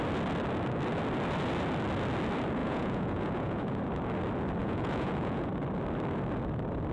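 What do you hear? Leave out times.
Loud, steady rush of air buffeting the microphone of an onboard camera riding on an unpowered fibreglass Fox RC slope-soaring glider in flight.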